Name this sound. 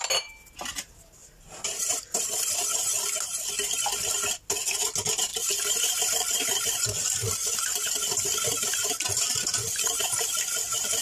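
whisk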